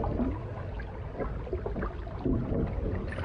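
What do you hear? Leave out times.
Creek water splashing and sloshing.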